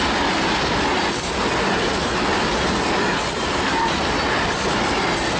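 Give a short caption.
Freight train hauled by vintage S-class-led diesel locomotives.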